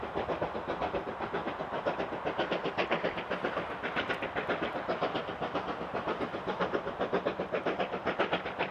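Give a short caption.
BR Standard 'Britannia' Pacific 70013's two-cylinder steam exhaust beating quickly and evenly as the locomotive works hard up the steep Beattock incline with a loaded train, growing louder as it draws nearer. A constant roar of motorway traffic runs underneath.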